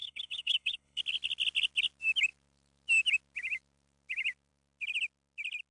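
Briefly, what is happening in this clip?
Bird chirping.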